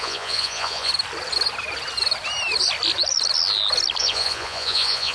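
Birds calling outdoors: a high, rapidly pulsing trill throughout, with several sweeping whistled notes in the middle. A brief low rumble at the start.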